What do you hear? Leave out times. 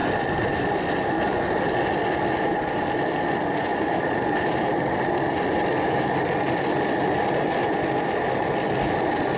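Live-steam model truck running under steam: a steady, loud hissing noise from its steam plant.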